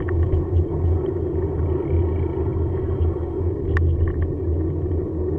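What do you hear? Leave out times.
Bicycle rolling along on tarmac: a steady rumble of tyres and frame vibration with scattered clicks and rattles.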